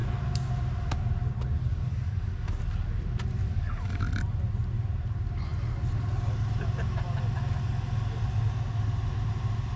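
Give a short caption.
Off-road truck engine running steadily at low revs, a continuous low rumble.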